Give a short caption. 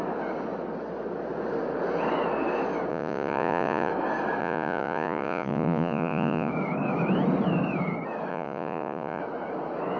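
Thunderstorm: a steady rush of wind and rain.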